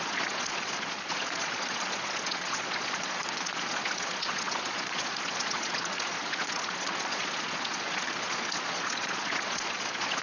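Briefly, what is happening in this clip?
Steady rain: an even hiss with many small ticks of drops.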